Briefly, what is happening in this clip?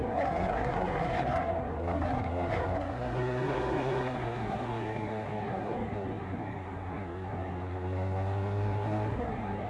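Honda CBR125's small single-cylinder four-stroke engine, heard from the rider's camera, pulling through the gears with wind and road noise.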